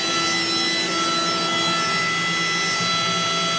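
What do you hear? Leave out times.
Mazak Integrex CNC machining centre milling a monowheel in simultaneous five-axis motion: the spindle and tapered end mill cutting metal with a steady whine of several held tones over a rushing noise.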